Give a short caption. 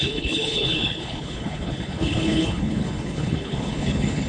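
City traffic heard from a moving motorcycle: wind rush on the microphone and engine rumble.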